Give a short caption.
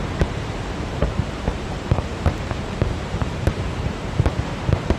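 Fireworks display.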